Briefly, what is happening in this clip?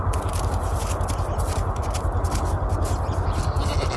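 Farm animals calling over a steady low rumble.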